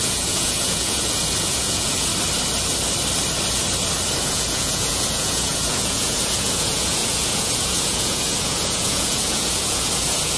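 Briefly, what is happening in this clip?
High-pressure water jet hissing loudly and steadily from the open hose end of an engine-driven high-pressure washer running on both of its twin engines, with a low engine hum beneath the spray.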